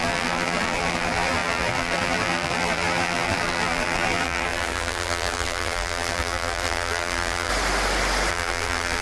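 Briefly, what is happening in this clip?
Shallow rocky mountain stream running over riffles, a steady rush of water.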